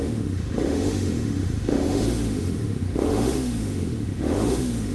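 Honda CBR250R's 250cc single-cylinder engine revved through a Kawasaki Ninja 250 slip-on silencer, in four short throttle blips about a second apart, the revs rising and falling back toward idle between them.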